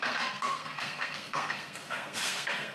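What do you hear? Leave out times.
Handling noises from reassembling an electric coffee grinder: a dense run of quick clicks, taps and scrapes as the hopper is seated on the motor housing.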